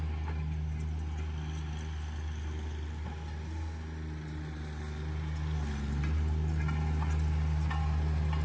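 Kubota diesel engine of a BOMAG BW80 ADH-2 double drum roller running steadily as the roller drives, with a low, even hum. It grows louder from about five and a half seconds in as the roller comes closer, with a few light metallic rattles near the end.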